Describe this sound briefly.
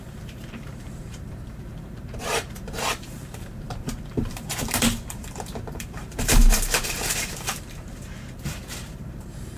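Trading card pack wrappers being torn open and crinkled while cards and the box are handled, with scattered clicks and knocks.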